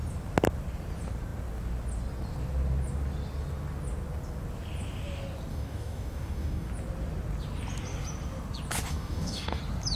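Outdoor ambience with a low rumble on a phone microphone, a faint high chirp repeating about twice a second, and a few short falling bird calls about eight and a half seconds in. Near the end come rubbing and knocks from the phone being handled.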